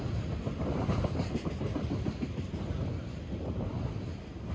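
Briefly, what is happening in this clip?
Freight train tank cars rolling past close by: a continuous heavy rumble of steel wheels on rail, broken by repeated knocks as the wheels cross rail joints.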